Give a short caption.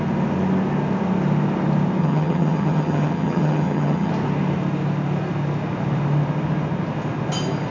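A passenger ferry's engine running steadily underway.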